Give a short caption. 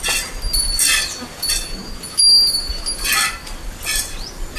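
Hand-milking a cow into a steel pot.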